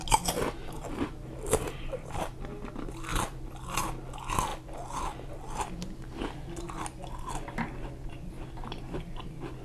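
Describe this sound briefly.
Close-miked crunching and chewing of a chocolate-dipped pretzel rod: repeated crisp crunches as it is bitten and chewed, over a faint steady hum.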